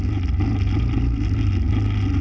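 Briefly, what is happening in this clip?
Four-wheeler (ATV) engine running at a steady speed while riding, with the rushing and rattling of the vehicle under way on a dirt trail.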